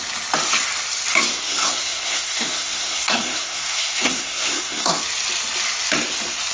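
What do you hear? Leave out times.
Buffalo-calf skin and tomato sizzling as they are stir-fried in an aluminium pot. A metal spatula scrapes and clicks against the pot at irregular intervals.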